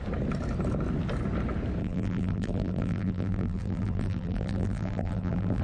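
Red plastic sit-on-top kayak hull dragged over shell-covered rock, a continuous scraping rumble with many small clicks of shell, with wind buffeting the microphone.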